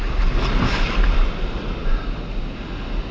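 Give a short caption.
Breaking surf and churning whitewater rushing around a camera held at water level, rising and falling in surges, with heavy wind buffeting on the microphone.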